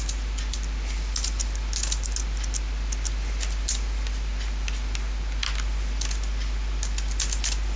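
Computer keyboard being typed on: sparse, irregular key clicks in small clusters as numbers are entered, over a steady low hum.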